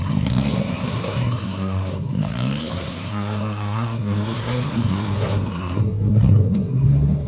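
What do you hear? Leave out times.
Several demolition derby car engines revving at once, their pitch rising and falling again and again as the cars accelerate and back off.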